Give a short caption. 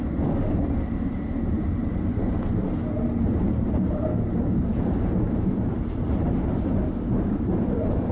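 London Underground S Stock train heard from inside the carriage while running: a steady, loud rumble of wheels on rail.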